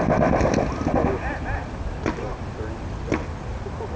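Paintball markers firing a rapid string of shots, about ten a second, for the first second or so. Single shots follow about two and three seconds in, with distant shouting between them.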